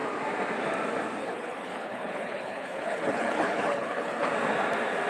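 Steady background hubbub with indistinct voices mixed in, without clear pauses or distinct events.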